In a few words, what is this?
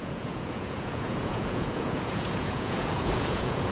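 ocean waves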